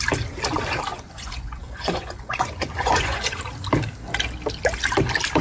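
A spoon stirring watery liquid fertilizer in a plastic bucket: the liquid sloshes and splashes in irregular strokes, a few louder near the end.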